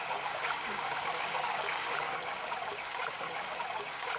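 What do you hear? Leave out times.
Steady running water, like a small stream, with faint gurgles and drips scattered through it.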